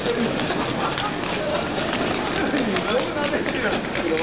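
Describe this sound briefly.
A group of people talking over one another at close range, several voices at once, with scattered sharp clicks and knocks among them.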